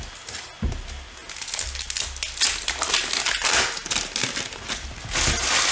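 Foil wrapper of a 2021 Panini Illusions football card pack crinkling and tearing as it is ripped open by hand, in a series of short crackles with the loudest rip a little under three and a half seconds in.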